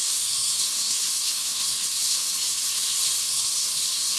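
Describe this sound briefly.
Kitchen faucet running into a stainless steel sink as a diamond sharpening plate is rinsed under the water.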